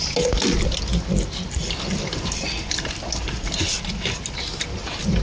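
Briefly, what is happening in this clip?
Presa Canario puppies eating minced chicken from stainless-steel bowls: wet chewing and snuffling at the food.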